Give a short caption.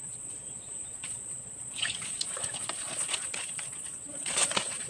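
A steady, high-pitched insect chorus drones throughout.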